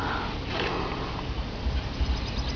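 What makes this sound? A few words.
breathing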